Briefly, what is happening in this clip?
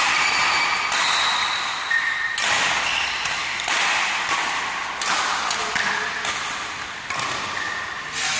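Badminton rally.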